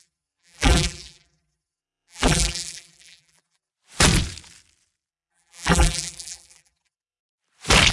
Magic Impact Body Hit
Body, Crash, Impact, Hit, Stab, Magic, Boom